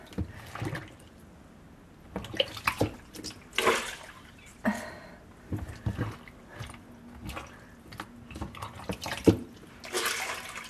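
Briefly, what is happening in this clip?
Sponge sopping up standing water from a dishwasher's filter sump, with water dripping and splashing in irregular bursts.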